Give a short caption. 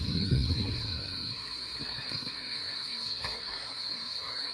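A steady, high-pitched chorus of crickets chirping.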